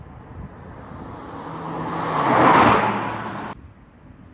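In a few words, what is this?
car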